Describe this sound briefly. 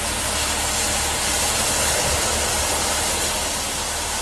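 LMS Fowler 4F 0-6-0 steam locomotive standing, hissing steam steadily.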